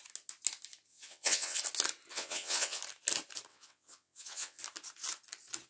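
Crinkling of a clear plastic cello bag and rustling of paper die-cut embellishments being handled, in irregular bursts that are busiest in the middle.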